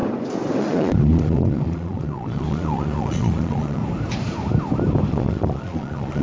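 A rush of wind on the microphone that cuts off about a second in. Then an emergency-vehicle siren wails in a fast up-and-down yelp, about three cycles a second, over a steady low rumble of wind and city noise.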